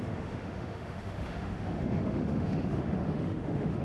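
Wind rumbling on the microphone, with the indistinct chatter of a crowd of onlookers beneath it and a brief high whistle about two-thirds of the way through.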